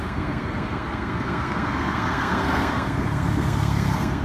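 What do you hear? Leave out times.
Hyundai sleeper coach's diesel engine idling, broken by several short hisses of compressed air from its air-brake system.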